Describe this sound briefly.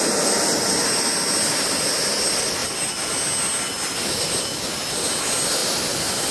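PST Jets turbine power generator, a small gas turbine driving an alternator, running steadily: a loud continuous jet rush with a thin high whine held at one pitch.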